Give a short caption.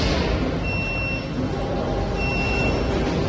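SinoColor vertical wall printer running as it prints.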